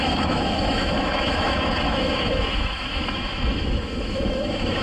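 Rushing hiss of skis sliding over packed snow, mixed with wind on the microphone as the camera skier moves downhill. It eases off a little about halfway through.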